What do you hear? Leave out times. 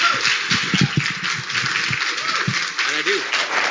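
Audience applauding, a dense patter of clapping.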